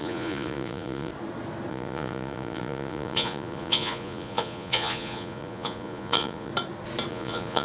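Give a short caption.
A metal spatula scraping and clacking against a wok in irregular strokes while cabbage stir-fries and sizzles.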